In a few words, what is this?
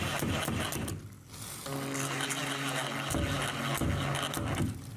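cordless drill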